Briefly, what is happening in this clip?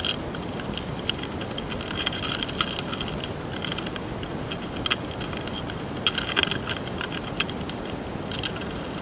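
A mating pair of small hosotora-kamikiri longhorn beetles, recorded very close: faint, irregular clicks and scratches in clusters.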